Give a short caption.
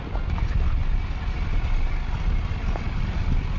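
Wind buffeting the microphone of a vehicle riding down a rough dirt track, giving an uneven low rumble with a few light knocks.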